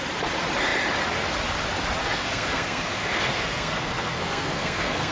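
Steady rush of flowing water from the creek and its waterfall.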